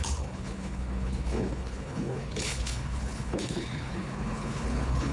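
A few light clicks and knocks of plastic cups and plates on a table as children eat breakfast, over a steady low hum.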